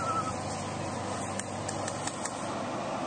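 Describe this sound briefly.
A steady low mechanical hum, like a motor or engine running at a distance.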